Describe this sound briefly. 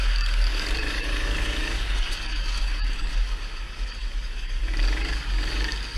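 Kart engine heard from an onboard camera, revving up and down as the kart laps through corners, with wind buffeting the microphone.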